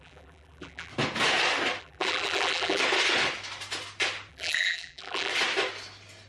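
Ice cubes clattering into a metal cocktail shaker in several bursts, with a short metallic ring about four and a half seconds in.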